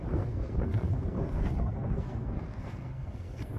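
Wind buffeting the microphone outdoors, a steady low rumble with no distinct strokes.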